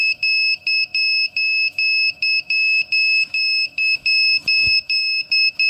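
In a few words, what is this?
buzzer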